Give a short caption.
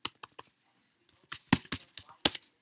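Typing on a computer keyboard: irregular key clicks in quick runs.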